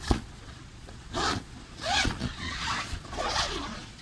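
Zipper on a pram's fabric hood being pulled to open a mesh ventilation panel, heard faintly in three strokes, the last the longest.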